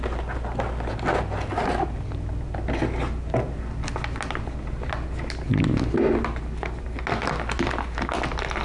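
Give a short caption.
Unboxing handling noise: cardboard box flaps opening and a clear plastic bag crinkling as a small radio is lifted out and handled, with scattered clicks and rustles.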